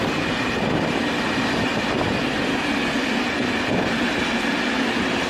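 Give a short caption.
Container freight train rolling past at steady speed: steel wheels running on the rails with a low hum, steady high ringing tones, and a few clicks over the rail joints.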